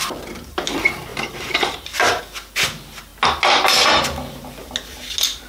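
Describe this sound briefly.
Trim router fitted with a 1/8-inch cutter running at full speed while routing butt-hinge recesses in timber through a jig.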